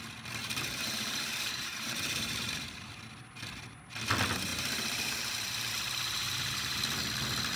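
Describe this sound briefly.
A wood lathe spinning a large oak blank while a turning gouge cuts it: a rough, hissing scrape of shavings that comes in several stretches with brief breaks and a few louder strokes.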